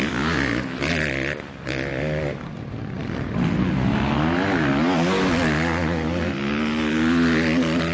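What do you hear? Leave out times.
Motocross bikes racing past on a dirt track, their engines revving up and down over and over as the riders work the throttle, with several engines overlapping.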